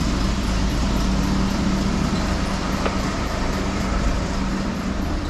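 Street ambience with a motor vehicle's engine running steadily, a low even hum, and one short click about two and a half seconds in.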